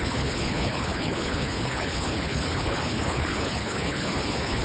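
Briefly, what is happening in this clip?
Steady, even rushing of a waterfall pouring into its pool, with no change.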